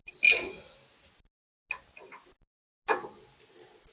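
Small metal-on-metal clicks from screws and a steel hex key being handled at an aluminium saw-holder plate. There is one sharp clink with a brief ring about half a second in, faint ticks near two seconds, and another click about three seconds in.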